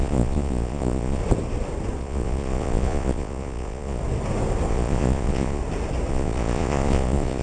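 Steady low rumble of the M/V Kaleetan, a Washington State Ferries car ferry, with wind buffeting the microphone and a few sharp knocks.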